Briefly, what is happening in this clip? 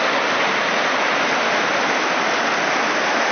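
River water rushing steadily over rock ledges at a small waterfall and rapids.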